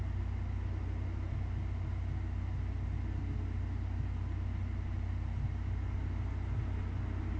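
A steady low mechanical hum with faint high tones over it, unchanging throughout.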